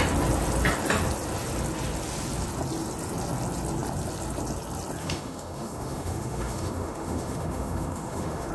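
Pot of pork stew simmering with a steady bubbling, with a few light clicks of a fork poking the meat to test whether it is tender.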